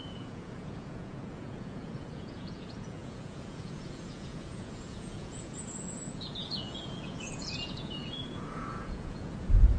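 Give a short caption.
Open-air park ambience: a steady background hiss with scattered chirps and calls from small birds.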